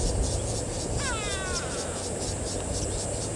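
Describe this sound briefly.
Wild outdoor ambience at a waterhole: insects chirring in a steady, rapid, even pulse.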